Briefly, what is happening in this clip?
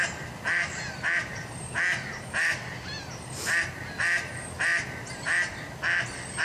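A hen duck quacking over and over.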